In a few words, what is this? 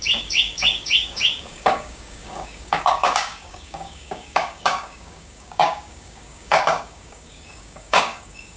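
car side mirror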